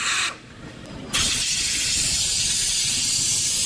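Hot air plastic welder blowing a steady hiss of air, starting suddenly about one and a half seconds in. Just before it, a short hiss cuts off half a second in.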